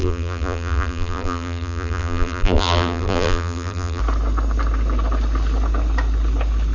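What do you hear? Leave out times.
A pot of beans for rice and peas boiling on a gas stove, a steady bubbling.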